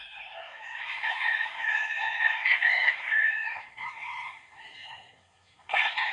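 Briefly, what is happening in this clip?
Several gamecocks crowing over one another in repeated long crows.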